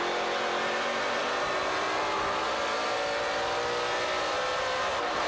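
V8 engine of a NASCAR Pinty's Series stock car, heard from the in-car camera at racing speed, its note rising slowly as the car accelerates. The engine sound changes abruptly a little after four and a half seconds in.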